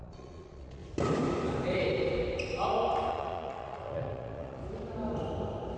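Badminton rally: racket strikes and court sounds with men's voices calling out, loudest from about half a second in.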